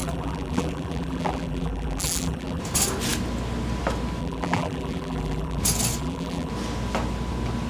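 Kitchen clatter: about nine sharp clinks and knocks of hard items against dishes and pans at irregular intervals, over a steady low hum.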